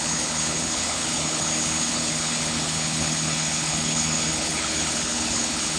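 Diesel race car engine idling steadily: an even low hum with a thin, steady high whine above it.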